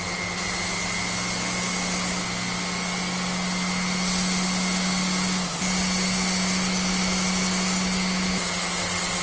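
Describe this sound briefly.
Small benchtop table saw running and cutting through wooden strips, its motor humming steadily, the sound changing abruptly a few times.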